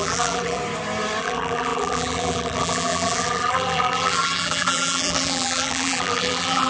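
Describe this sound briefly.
Engines of several stock cars racing at once, their pitch constantly rising and falling as the drivers accelerate and lift off.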